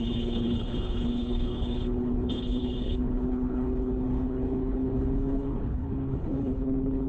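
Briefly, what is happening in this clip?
Motorcycle engine running at a steady cruise with heavy wind rumble on the camera microphone.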